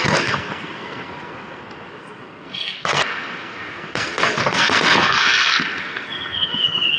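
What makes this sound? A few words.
fireworks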